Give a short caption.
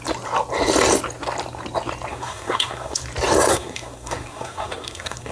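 Close-miked eating at a table: chewing and biting on food, with many scattered light clicks of chopsticks and spoon against dishes.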